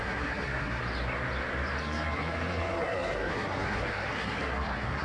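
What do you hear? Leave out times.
Outdoor ambience: birds chirping over a steady hiss and low rumble.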